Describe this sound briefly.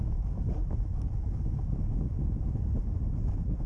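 Steady wind rumble buffeting the microphone of a camera on a moving dog sled, with the rushing noise of the sled running over the snow trail.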